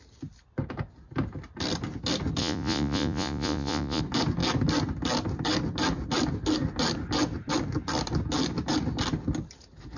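Quarter-inch drive ratchet clicking rapidly, about five clicks a second, as it turns a screw out. The clicking starts about one and a half seconds in and stops near the end.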